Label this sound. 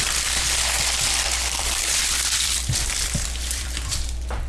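foil wrapper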